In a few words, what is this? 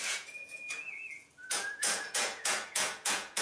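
hammer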